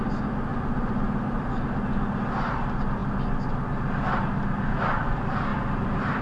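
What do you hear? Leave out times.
Car driving heard from inside the cabin: steady engine and road rumble as the car picks up speed to around 40 mph.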